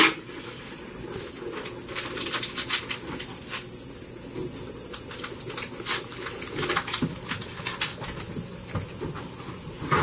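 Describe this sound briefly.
A short laugh.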